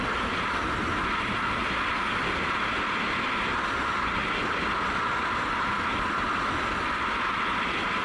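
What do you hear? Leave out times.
Honda CRF250L single-cylinder four-stroke engine running at steady road speed, mixed with wind rushing past a helmet-mounted action camera.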